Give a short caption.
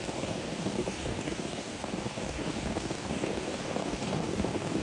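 Heavy rain pouring steadily onto forest leaves and a flooded trail, with boots splashing through the water covering the path.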